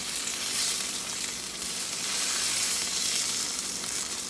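Salmon sizzling on the hot plate of a small electric contact grill, a steady crackling hiss.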